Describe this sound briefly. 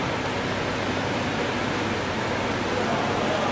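Tablet counting and bottle packing line running: a steady, even mechanical noise from the machines, without a distinct rhythm or separate knocks.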